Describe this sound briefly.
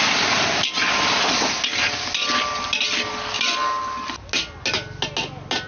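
Sliced luffa gourd and egg sizzling as they are stir-fried in a steel wok, with a metal spatula scraping and clinking against the pan.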